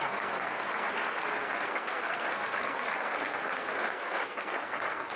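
Large audience applauding steadily: dense, sustained clapping from a hall full of people.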